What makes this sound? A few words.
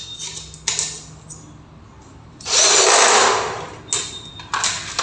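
electric drill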